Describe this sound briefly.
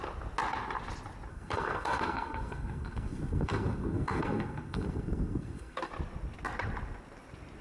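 Frontenis rally.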